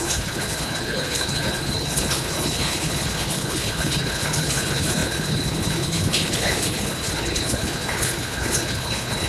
soundscapes of the rainy season in Lusaka...